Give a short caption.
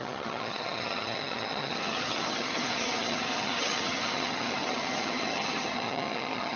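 McLean Model 750 production lathe running.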